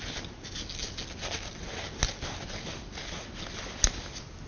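Soft rustling and rubbing of a dry tissue being worked over the threaded metal connector of a vape clearomizer, with two small clicks, about two seconds in and near the end.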